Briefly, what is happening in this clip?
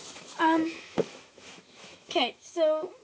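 A cardboard shoebox handled close to the microphone.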